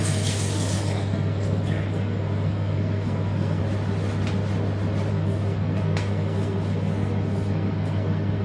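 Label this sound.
water tap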